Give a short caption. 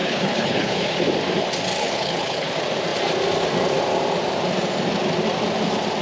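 Street traffic: cars, pickup trucks and motorbikes running and passing in a steady wash of engine and tyre noise.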